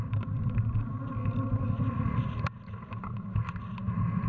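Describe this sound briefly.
Mountain bike ridden over paved ground, heard through a GoPro carried on the bike or rider: a loud, steady rumble and hum with wind on the microphone.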